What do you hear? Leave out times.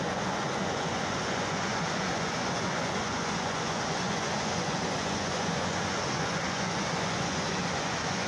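Freight train of Eas open wagons hauled by a ZSSK Cargo class 131 twin-unit electric locomotive rolling past close by, with steady, loud wheel-on-rail noise.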